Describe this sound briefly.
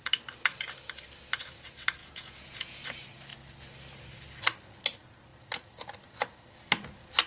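Irregular sharp clicks and taps of small metal parts and tools being handled on a chainsaw during repair, over a low steady hum.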